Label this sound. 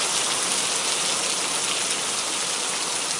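rain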